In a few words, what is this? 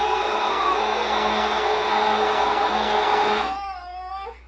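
stick blender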